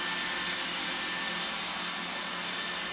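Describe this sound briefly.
iRobot Roomba 805 robot vacuum running as it drives across a hardwood floor: a steady whirring hiss with thin high whining tones from its motors.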